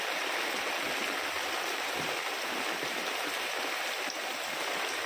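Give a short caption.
Heavy rain pouring down, a loud, steady, dense hiss of falling water.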